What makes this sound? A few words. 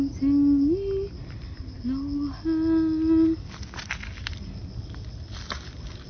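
humming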